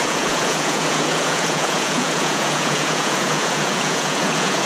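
Small trout stream running, a steady, even rush of water.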